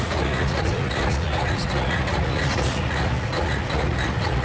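Semi tractor's diesel engine running steadily at low revs, a deep even rumble.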